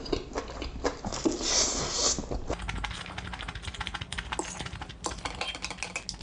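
Close-miked eating sounds of a man slurping and chewing forkfuls of noodles: rapid wet mouth clicks and smacks, with a short slurp about a second in.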